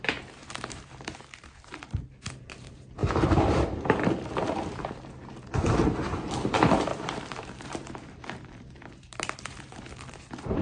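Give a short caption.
Blocks of dyed gym chalk being crushed and crumbled.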